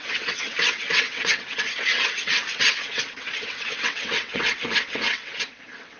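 A metal spoon stirring dumpling dough of baking mix and milk in a mixing bowl: quick scraping strokes against the bowl, about three a second, that stop near the end.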